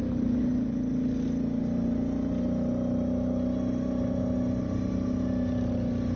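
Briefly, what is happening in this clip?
Kawasaki KFX 700 V-Force quad's V-twin engine running steadily under the rider.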